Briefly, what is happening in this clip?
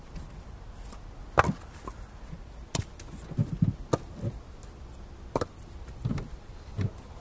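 Split birch firewood being unloaded by hand from a trailer and thrown onto a woodpile.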